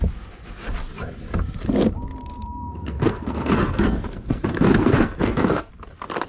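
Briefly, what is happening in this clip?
Rummaging in a bass boat's carpeted deck storage compartment.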